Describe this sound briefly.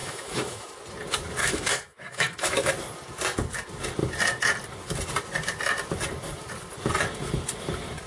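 Many irregular clicks, scrapes and small rattles of a heavily rusted steel machine-gun drum magazine being handled, its lid worked open by hand.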